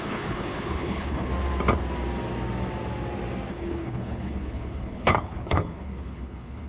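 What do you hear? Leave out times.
Table saw with a dado blade running and cutting wood.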